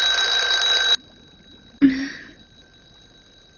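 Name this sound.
alarm clock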